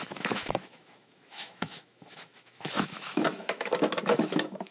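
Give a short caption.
Handling and rummaging noise close to the microphone.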